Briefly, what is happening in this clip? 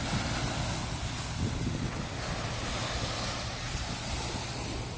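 Wind noise on the microphone over gentle surf washing onto a sandy beach.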